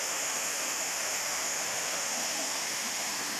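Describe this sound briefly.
Waterfall.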